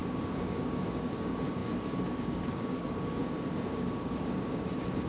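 Coloured pencil scratching faintly on a paper tile in rapid short shading strokes, several a second, applied with light pressure.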